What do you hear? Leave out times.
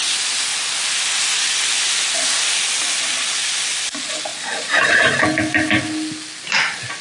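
Sliced oyster and white mushrooms sizzling steadily in olive oil in a frying pan while a wooden spoon stirs them, browning in the hot fat.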